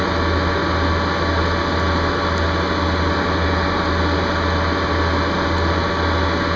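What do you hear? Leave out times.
Steady low electrical hum with a faint even hiss, unchanging throughout.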